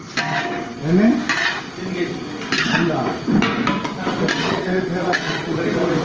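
A long steel ladle scraping and clanking against a large steel kadai as a batch of rice is stirred and tossed while it fries, with a sharp clank about once a second.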